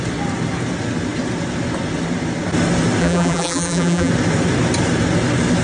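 Steady hissing hum of a gas hob with a lidded pan of curry cooking on it, with a brief louder hiss a little past halfway; the sound cuts off suddenly near the end.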